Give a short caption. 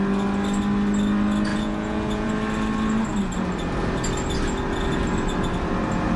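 Renault Clio 182's 2.0-litre four-cylinder engine under full throttle, heard from inside the cabin.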